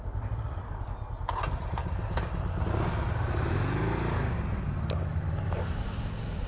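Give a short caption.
Honda CB500X motorcycle's parallel-twin engine running, with a few sharp clicks along the way.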